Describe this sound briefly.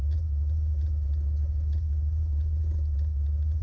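A 1970 Plymouth Duster's 440 big-block V8, heard from inside the cabin, running loud at low revs as the car rolls slowly.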